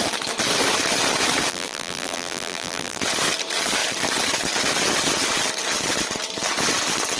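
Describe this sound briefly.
Bissell upright vacuum cleaner running.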